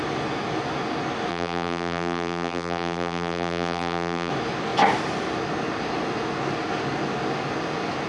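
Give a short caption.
Steady hum and rumble inside the passenger car of a 373 series electric train, its pitch unchanging, with a few scattered clicks and knocks.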